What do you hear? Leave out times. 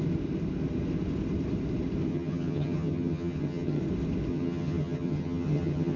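Steady low rumble inside the cabin of a Boeing 737-700 taxiing after landing, its CFM56 engines at idle, heard from a seat behind the wing.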